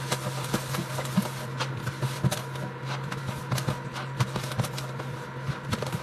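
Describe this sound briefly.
A soapy sponge scrubbing a stainless steel sink: irregular rubbing and scraping strokes with the crackle of suds.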